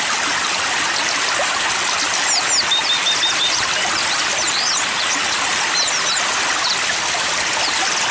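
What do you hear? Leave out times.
Steady rush of flowing water from a stream or small waterfall, with many short, high bird chirps and quick whistles scattered over it.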